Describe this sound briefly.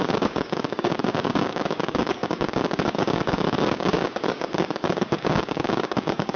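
A rapid fireworks barrage: many bursts and crackles firing so close together that they run into one another with no pause.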